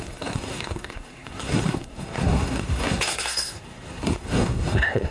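Kitchen handling sounds while porridge is tasted off a spoon: small knocks and clicks, a ringing metal clink about three seconds in, and a couple of low knocks near the end.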